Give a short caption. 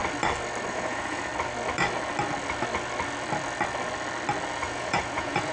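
KitchenAid Classic tilt-head stand mixer running steadily as dry ingredients are spooned into the cake batter.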